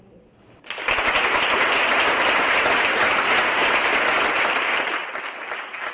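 Audience applauding, starting suddenly about half a second in, holding steady and loud, then thinning out near the end.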